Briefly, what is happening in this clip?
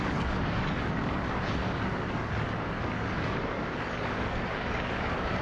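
Excavator's diesel engine and hydraulics running under load.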